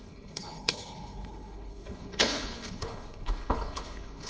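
Hotel room door being opened: sharp clicks, a short beep about half a second in, a loud clack about two and a half seconds in, then a few dull thumps.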